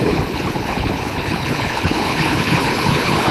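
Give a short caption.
Small sea waves breaking and washing up a sandy shore: a continuous wash of surf.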